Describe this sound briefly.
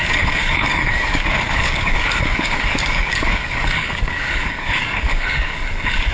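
Mountain bike running fast down a dirt singletrack: tyres on the trail with constant rattling and short knocks from the bike over roots and bumps, and wind buffeting the microphone.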